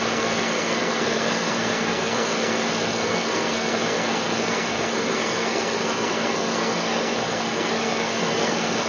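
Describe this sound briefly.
Steady rushing hum of a fan or air blower in the blacksmith's shop.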